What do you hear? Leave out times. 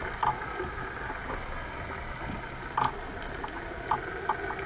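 Underwater sound picked up through a camera housing: a steady drone and hiss with a faintly wavering pitch, broken by scattered sharp clicks at irregular intervals.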